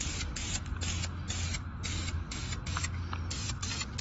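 Aerosol spray-paint can hissing in short, quick bursts, two or three a second, as a steering spindle is spray-painted.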